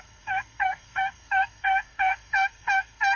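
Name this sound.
turkey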